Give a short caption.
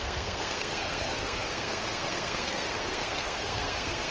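Steady rushing of a shallow river's current flowing over stones.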